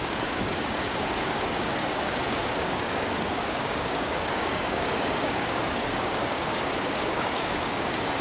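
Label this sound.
cricket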